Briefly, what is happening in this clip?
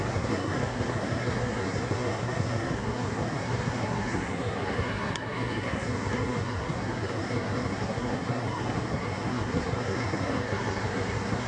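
Steady drone of a ferry's engines under way, with a low hum under a constant rushing of wind and water.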